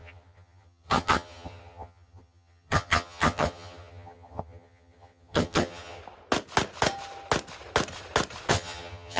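Handgun shots fired mostly in quick pairs during a timed stage run, some twenty shots in all, with short gaps where the shooter moves between positions and a denser run of pairs in the last few seconds.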